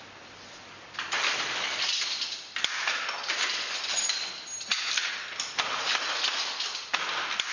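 Hand jacquard loom weaving silk velvet: the harness and heddles rattle and clatter in repeated spells a second or two long, with sharp knocks between them, starting about a second in.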